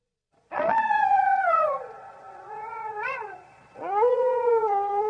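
Animal howling after a second of silence: a long call that slides down in pitch, a short call that rises and falls, then a second long call that rises, holds and slowly falls away.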